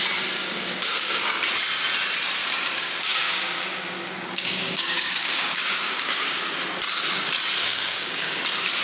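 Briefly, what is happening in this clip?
Footsteps crunching over sheets of paper laid across the whole floor: a continuous crackling and rustling full of small sharp clicks, over a steady low hum.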